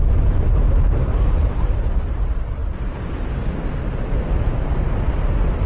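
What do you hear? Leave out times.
Torrent of muddy floodwater rushing, a loud steady roar heaviest in the low rumble.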